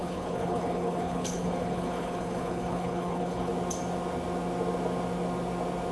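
Mitsubishi RB23 CNC cylindrical grinder running with a steady electrical hum while its gauging probe slides up and down. Three short, sharp clicks come about two seconds apart.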